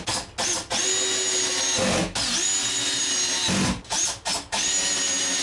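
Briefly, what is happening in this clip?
Cordless drill/driver running in repeated runs as screws are driven into a wooden cabinet rail, its motor whine rising at each start.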